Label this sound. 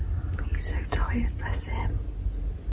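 whisper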